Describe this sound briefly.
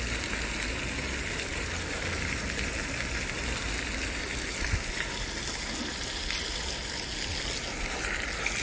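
Steady outdoor background hiss with a low rumble underneath, broken by a few faint knocks.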